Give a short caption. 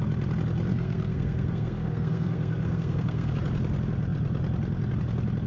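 Outboard motor running steadily at low trolling speed, an even drone that doesn't change.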